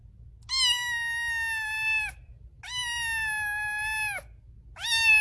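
Kitten giving three long, high meows, each about a second and a half, with short pauses between them.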